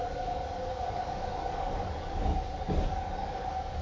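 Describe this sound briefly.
A steady two-note whine over a low rumble, typical of a running vehicle's motor.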